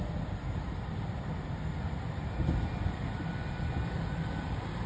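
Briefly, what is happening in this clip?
Interior running noise of a JR West 207 series 2000-subseries electric train, in the KuMoHa 207 motor car with its Toshiba IGBT VVVF inverter: a steady low rumble of wheels on rail, with faint motor tones rising slowly in pitch as the train gathers speed.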